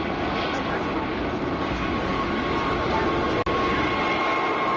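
Engines and rotors of a mixed formation of helicopters and light propeller aircraft flying over: a steady wash of engine noise with a thin, steady whine running through it. The sound cuts out for a moment about three and a half seconds in.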